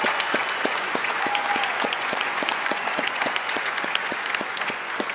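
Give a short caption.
Large crowd of graduates and guests applauding, the clapping slowly dying away.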